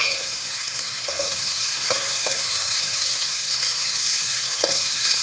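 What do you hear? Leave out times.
Sliced onions sizzling in hot oil in an aluminium pot, a steady frying hiss, with a handful of short taps and scrapes of a spoon against the pot as they are stirred.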